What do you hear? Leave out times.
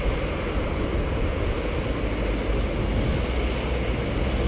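Steady road traffic on a bridge mixed with wind on the handlebar-mounted camera's microphone.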